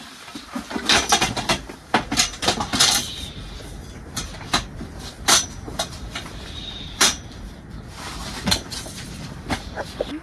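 Wooden folding camp chair and table being unfolded and set down: a clatter of wooden slats and metal frame clicking and knocking, with single sharp knocks about five and seven seconds in.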